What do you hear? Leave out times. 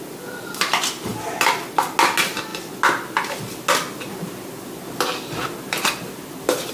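Mascarpone being scraped out of a plastic tub into a plastic mixing bowl: scattered light scrapes, taps and knocks.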